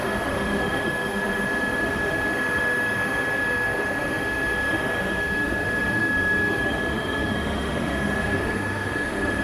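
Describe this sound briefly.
Helicopter engine and rotor noise heard inside the cabin, loud and steady, with a constant high whine over it, as the helicopter comes in to land.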